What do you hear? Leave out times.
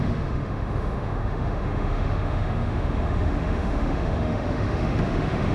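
Heavy diesel trucks passing on a road.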